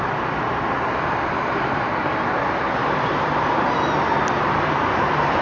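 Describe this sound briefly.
Steady wash of distant city traffic noise.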